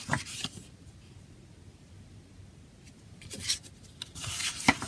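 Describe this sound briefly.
Pages of a paper CD booklet turned by hand.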